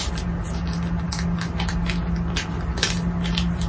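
Light, scattered rustles and taps of paper and fabric being handled on an ironing board, over a steady low hum.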